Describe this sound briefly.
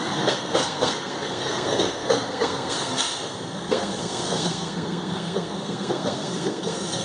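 ALCO WDM3D diesel-electric locomotive and its passenger train arriving at a station platform.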